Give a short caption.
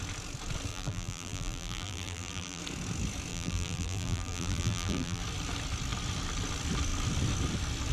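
Mountain bike rolling over a rocky dirt singletrack: tyre crunch and bike rattle.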